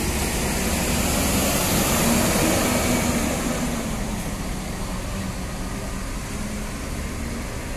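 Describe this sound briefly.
Diesel engine of a large tour coach pulling away, with a steady low hum.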